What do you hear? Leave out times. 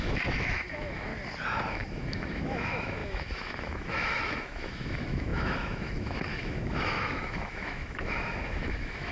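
Footsteps crunching through deep snow in a steady walking rhythm, heard from a helmet camera, with indistinct voices.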